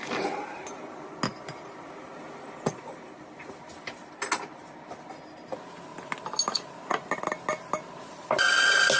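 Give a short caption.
Ceramic and stainless steel bowls and utensils clinking and knocking on a table.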